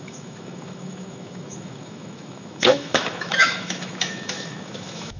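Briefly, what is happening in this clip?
Arrows shot from a bow at wild hogs.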